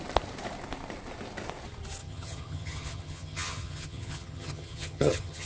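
A brush scrubbing the wet aluminium fins of an LG wall-type air conditioner's indoor coil in short, crisp strokes, about three a second from about one and a half seconds in, with two louder thumps near the end.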